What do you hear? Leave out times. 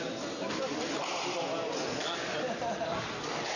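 Squash ball knocks, racket strikes and the hard rubber ball hitting court walls, coming irregularly throughout, over a continuous murmur of indistinct voices.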